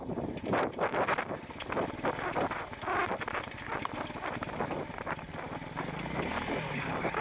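Beta Alp 200 trail motorcycle jolting down a loose rocky track: a constant clatter of knocks and rattles from the bike and tyres hitting stones, with wind on the microphone and the engine running low underneath.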